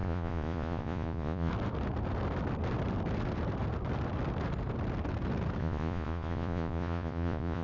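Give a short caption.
Steady wind rush on the microphone of a camera mounted on a moving motorcycle at road speed, mixed with the motorcycle's engine and road noise.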